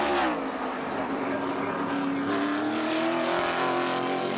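A NASCAR Cup stock car's V8 engine as the car passes close by. The engine pitch drops sharply about half a second in, then rises steadily as it accelerates.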